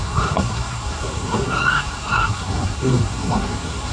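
A sharp snap about half a second in, then a few short, high animal calls that rise and fall in pitch around the middle.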